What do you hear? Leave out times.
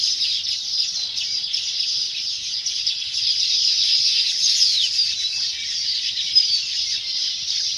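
A colony of baya weavers chirping together: a dense, continuous chorus of many high chirps and short whistles.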